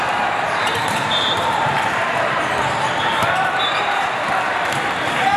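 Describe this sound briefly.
Busy indoor volleyball hall with many courts in play: volleyballs being hit and bouncing heard as scattered sharp smacks, sneakers squeaking, players' voices, and short high whistle blasts from around the hall, all ringing in the big room.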